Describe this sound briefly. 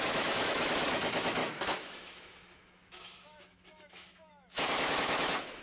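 Belt-fed machine gun firing in bursts of rapid shots, about six in all.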